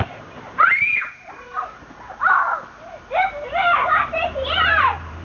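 Young children's high-pitched shouts and squeals during a backyard ball game, coming in several short bursts from about half a second in, with no clear words. A single sharp click sounds just before the shouting starts.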